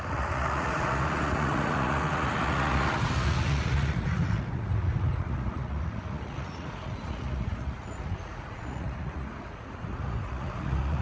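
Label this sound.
freight train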